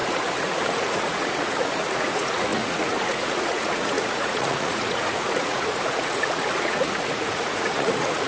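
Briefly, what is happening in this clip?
Mountain stream running over boulders, with a small cascade pouring into a pool: a steady sound of flowing water.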